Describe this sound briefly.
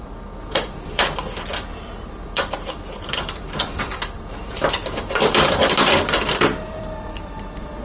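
Drawing tools working on sketchpad paper: irregular light taps and scratches.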